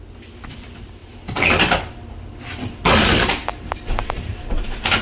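Wall-to-wall carpet and its pad being pulled up off the floor: a scraping, tearing rustle that starts about one and a half seconds in and swells again near the middle, with a few sharp snaps as it comes loose.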